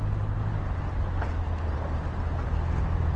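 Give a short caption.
An engine running with a steady low drone over a constant wash of noise.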